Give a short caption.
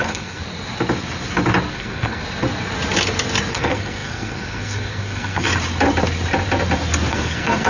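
Hamsters scrabbling about in plastic-and-wire cages: irregular bursts of small clicks, scratches and rustles from claws on plastic, bars and bedding.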